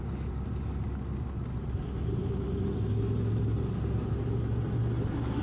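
Steady low vehicle rumble that starts abruptly a moment in and swells a little in the middle.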